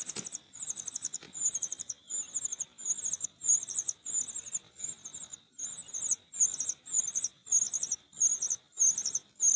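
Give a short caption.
Cuckoo chick begging.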